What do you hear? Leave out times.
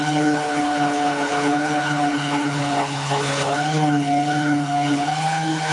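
Orbital sander running at a steady pitch, sanding filler on a plastic bumper.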